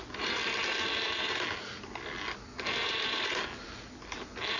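Rotary dial of a 1975 East German RFT Variant telephone, pulled round and let go three times. Each return is a whirring run of clicks lasting about a second, with quieter gaps between them as the dial is wound.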